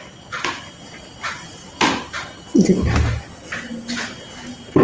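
Banana leaf crinkling and a plastic plate knocking as a steamed leaf-wrapped rice parcel is unwrapped and handled, in a string of short rustles and taps.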